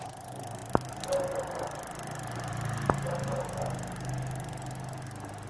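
A bicycle's Shimano Tourney 7-speed drivetrain being turned by hand: the chain runs over the cassette and through the rear derailleur while the rear wheel spins, with a steady low drone. Two sharp clicks come about two seconds apart.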